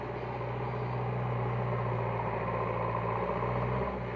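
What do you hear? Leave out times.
Diesel engine of a JCB 3DX backhoe loader running steadily as the machine digs and moves soil.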